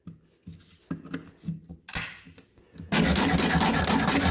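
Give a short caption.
Old finish being scraped off a wooden rail with a razor-blade scraper and a utility-knife blade.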